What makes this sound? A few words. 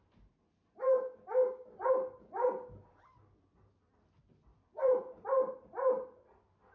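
dog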